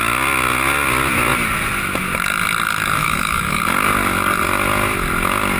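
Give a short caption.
Sport quad's engine being ridden hard, heard close up from a camera on the quad: the pitch rises and falls over and over as the throttle is opened and closed. A few sharp knocks sound over the bumps.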